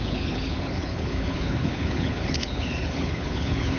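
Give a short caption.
Steady low rumble and engine hum from a loaded container ship passing on the river. Small birds chirp over it throughout, with a few sharp clicks.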